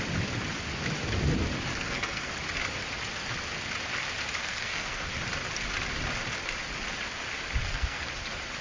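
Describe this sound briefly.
Steady rain falling, with several low rolls of thunder that swell and fade.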